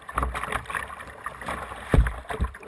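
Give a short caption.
Whitewater rushing and splashing around a kayak's bow, a steady wash of noise with louder surges of spray now and then.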